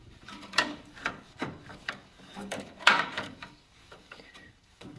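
Irregular knocks, clicks and scrapes of rusty sheet-metal scraps and debris being handled and shifted on a car's frame rails, the loudest knock about three seconds in.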